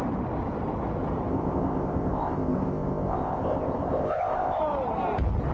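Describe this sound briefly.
Building implosion: a rapid run of demolition explosive charges cracking through a concrete and steel building, mixed with crowd voices and shouts.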